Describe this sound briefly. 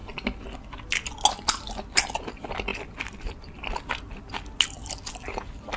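Biting and chewing a thick piece of oak-smoked whole pork belly. Chewing starts softly.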